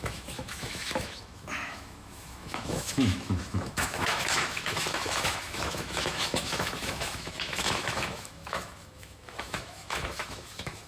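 Handling noise from smartphones and their packaging: a run of small clicks, taps and light knocks as the phones are picked up and moved about, busiest from about two seconds in.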